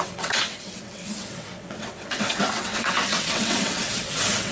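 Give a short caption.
Scored patterned paper being folded and creased by hand: irregular crisp crackles and rustles, with sharper creasing clicks now and then.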